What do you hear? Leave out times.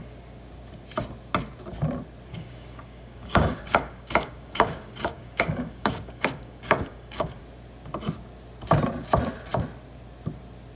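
Knife chopping carrots on a wooden cutting board, in runs of quick, sharp strokes with short pauses between the runs.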